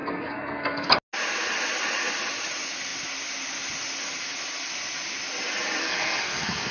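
Multi-spindle CNC drilling machine drilling a steel plate under coolant: a steady hiss of the running spindles, coolant and cutting. It is preceded by a sharp click about a second in.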